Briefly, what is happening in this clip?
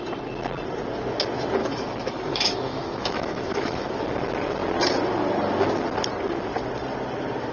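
A car driving through city traffic, heard from inside.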